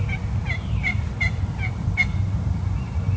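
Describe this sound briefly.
Wild turkey calling.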